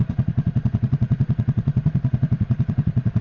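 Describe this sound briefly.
Motorcycle engine running steadily at idle, with a fast, even exhaust beat and no revving.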